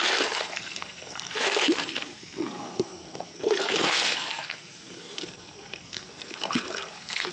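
Splashing in shallow water as a hooked catfish is landed by hand. There are four or five splashes, the loudest about halfway, then two short ones near the end.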